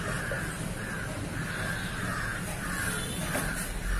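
Crows cawing in a quiet, steady series of harsh calls, roughly two a second.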